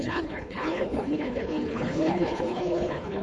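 Several people talking at once, a steady chatter of overlapping voices with no single clear speaker.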